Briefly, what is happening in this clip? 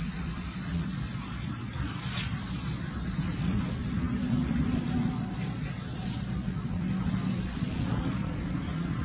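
Steady, high-pitched drone of a forest insect chorus, unbroken throughout.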